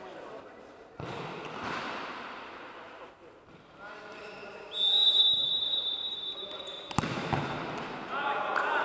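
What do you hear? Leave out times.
Sharp, echoing thuds of a futsal ball being kicked and hitting the floor, goal and walls, about half a dozen over the stretch, ringing in a large reverberant sports hall, with indistinct voices in between.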